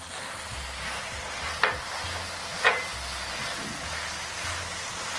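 Thick paneer masala sizzling in a nonstick frying pan over high heat while a silicone spatula stirs it, with two sharp clicks about a second apart near the middle.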